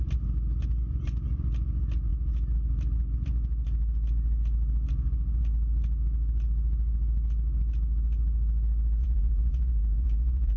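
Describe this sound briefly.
Helicopter in flight heard from inside the cabin: a steady heavy rumble of engine and rotor.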